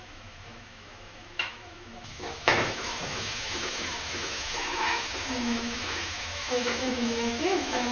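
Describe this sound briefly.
Vegetables and masala frying in oil in a pan while being stirred with a spatula.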